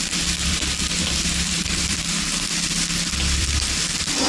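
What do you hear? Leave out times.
Thick bone-in tomahawk steak sizzling as it sears over direct heat on a charcoal grill grate above glowing coals, a steady hiss with scattered crackles and pops.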